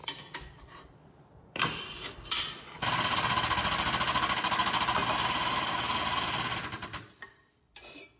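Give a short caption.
Drill press boring through steel flat bar in two runs, with a steady busy grinding-whirr. Between the runs come a few sharp metallic clicks as the bar is handled.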